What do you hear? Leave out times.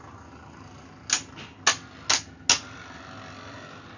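Two Beyblade Burst spinning tops clashing in a plastic stadium.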